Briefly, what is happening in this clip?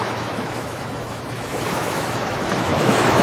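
Ocean surf washing onto a sandy beach, each wave swelling up and falling away again.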